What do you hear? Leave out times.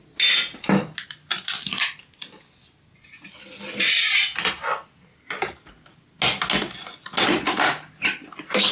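Spoon and plastic clicks and scrapes as dried tiger nuts are scooped into a spice grinder jar and the jar is fitted together.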